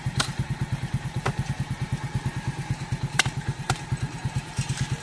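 Four or so sharp chops of a curved knife cutting into a toddy palm fruit, the loudest about three and a half seconds in, over a small engine idling with a fast, even throb.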